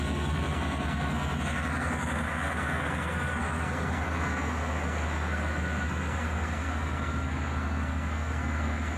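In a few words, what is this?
truck engine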